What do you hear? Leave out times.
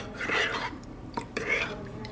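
Metal teaspoon stirring cornstarch into water in a ceramic mug, clinking and scraping against the sides in quick, uneven repeated strokes.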